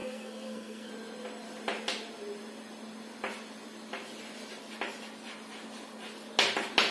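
Chalk tapping and scraping on a chalkboard while a word is written, a series of short sharp taps with the two loudest near the end, over a steady low hum.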